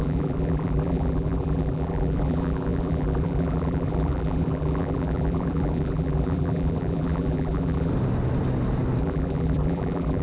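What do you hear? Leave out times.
Motorcycle engine running steadily at road speed over a constant rush of wind and road noise.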